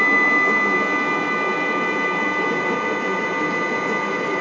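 NEMA stepper motors, wired bipolar parallel, driving the ball-screw axes of a homemade gantry CNC router: a steady whine made of several fixed high tones over a rumbling mechanical hum.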